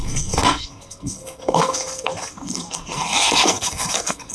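Scissors cutting the packing tape on a cardboard box, then the box's flaps being pulled open. It starts with a loud crunch and a sharp snap in the first second, a few single clicks follow, and a longer rustle of cardboard comes near the end.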